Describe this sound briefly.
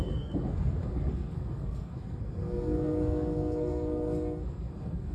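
Rumble and rail noise heard inside the passenger car of a SEPTA Regional Rail electric multiple-unit train running at speed.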